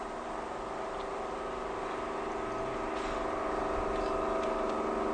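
Class 55 Deltic diesel locomotive approaching from a distance, the steady drone of its two Napier Deltic engines slowly growing louder.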